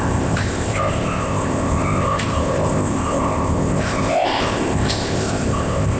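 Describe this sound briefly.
Steady outdoor ambience: a continuous high-pitched whine over a noisy drone, with a few faint clicks.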